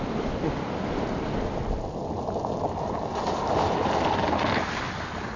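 A steady rush of moving water and wind, joined in the middle by a Toyota RAV4 driving through a shallow river ford, its tyres splashing through the water. The sound swells in the middle, then fades near the end.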